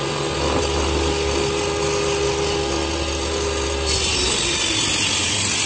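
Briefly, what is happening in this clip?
Table saw running while its circular blade rips a laminated sheet board lengthwise. The pitch rises to a high whine during each of three cuts.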